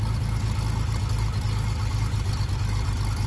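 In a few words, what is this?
combine engine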